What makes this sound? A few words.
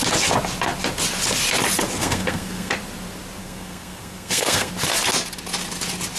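paper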